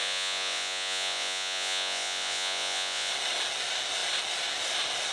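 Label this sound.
cylinder hone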